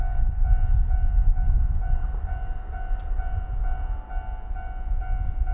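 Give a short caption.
Railway level-crossing warning bell ringing in a quick, even pulse over a low rumble.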